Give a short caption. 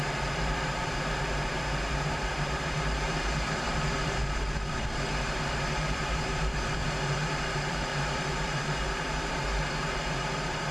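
Steady cockpit noise inside an F-16D Fighting Falcon in flight: a constant deep rumble and hum from the jet engine and the air rushing over the canopy, with several steady tones laid over it.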